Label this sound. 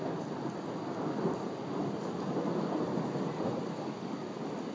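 thunder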